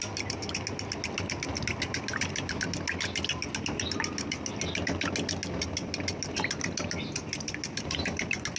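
A utensil beating an egg mixture in a glass, clicking rapidly against the glass about six times a second.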